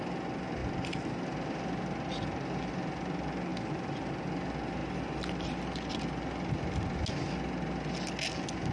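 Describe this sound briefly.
A thin metal pick scraping and ticking against a plastic phone-charger case as the label is scraped off.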